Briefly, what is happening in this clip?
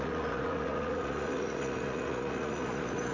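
TYM T264 compact tractor's diesel engine running steadily under load while its PTO-driven rear rotary tiller turns the soil.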